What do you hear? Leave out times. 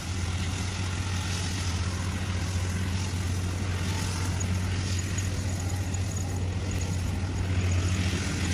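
Heavy farm machine's engine running steadily, with a strong, even low hum.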